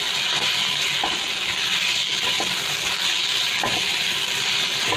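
Sliced roasted pork with shallots and garlic sizzling in oil in a wok as it is stir-fried with a spatula. A steady high sizzle, with about five short knocks of the spatula against the pan.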